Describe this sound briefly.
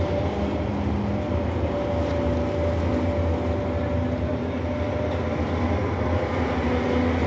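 Doosan crawler excavator working: a steady low diesel drone with a hydraulic whine that comes and goes as the boom and bucket move.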